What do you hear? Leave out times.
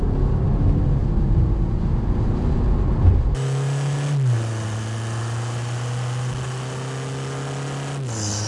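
Mk8 Golf GTD's 2.0 TDI diesel engine, fitted with a Ramair induction kit, pulling the car along the road.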